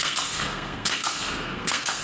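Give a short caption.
Staple gun firing staples through FabricMate wall track into the wall.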